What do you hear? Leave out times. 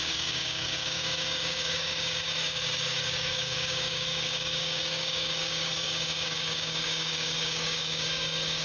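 Syma S111G toy RC helicopter flying: the steady high-pitched whine of its small electric motors and the whir of its rotors.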